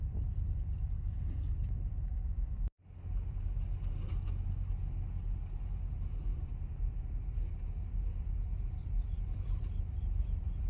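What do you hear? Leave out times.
Steady low rumble of a motorboat's engine running underway, mixed with wind on the microphone.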